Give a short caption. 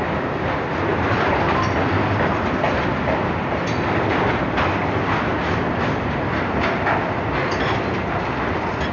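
Freight train of container wagons carrying tank containers passing close by at speed: a steady rumble of wheels on rails with many sharp clicks and clatters from the wagons.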